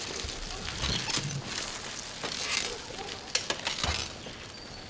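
Outdoor ambience: a steady rushing hiss with scattered crackles and a few soft low thumps.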